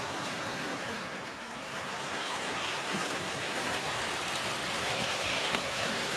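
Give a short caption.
Model railway trains running on the layout's track: a steady hiss of locomotive motors and wheels on rails, with occasional light clicks.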